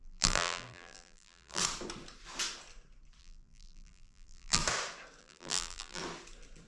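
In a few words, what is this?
BB pistol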